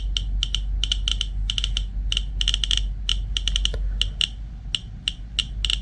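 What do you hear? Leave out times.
Radiacode 103 scintillation detector powering on with a short run of quick beeps that step in pitch.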